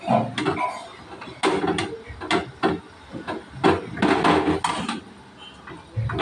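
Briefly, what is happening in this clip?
Gathiya dough pressed and rubbed by hand across a perforated metal gathiya sieve resting on an iron kadai. It makes rapid, irregular scraping strokes and clinks of metal against metal.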